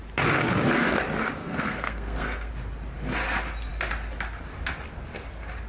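Skateboard on concrete close to a ground-level microphone: a sudden burst of rolling and scraping about half a second in, then scattered clacks and knocks of the board.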